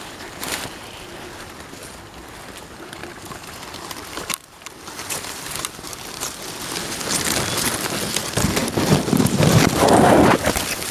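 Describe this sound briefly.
Close handling rustle: fabric and feathers rubbing and crinkling against the camera microphone.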